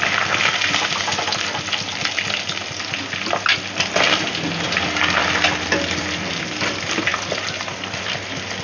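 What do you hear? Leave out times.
Fish pieces frying in hot oil in an iron kadhai: a steady sizzle with scattered crackles, and now and then the sharp scrape and tap of a metal spatula against the pan as the fried pieces are lifted out.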